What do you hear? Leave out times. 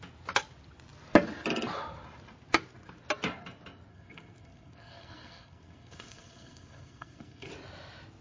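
Metal tongs clacking against a charcoal kettle grill's wire grate and the rim of a metal pan as grilled chicken pieces are picked up and dropped into the pan: irregular sharp clacks, several of them loud, scattered across the whole stretch.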